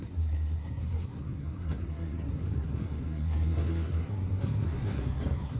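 A steady low rumble throughout, with faint rustling of a plastic bag and the soft patter of potting soil being poured into a clay pot.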